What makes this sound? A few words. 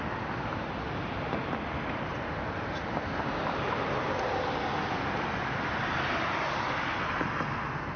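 traffic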